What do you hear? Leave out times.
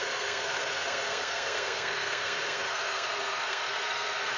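Benchtop mini metal lathe running, its tool taking a rough cut along an aluminium pipe: a steady motor-and-cutting noise.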